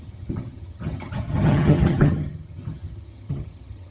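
Hinged wooden closet doors being pulled open, with a few small knocks; the loudest part is a low, noisy stretch about a second long, starting about a second in.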